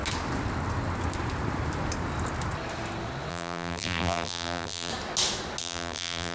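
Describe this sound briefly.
Wood campfire crackling.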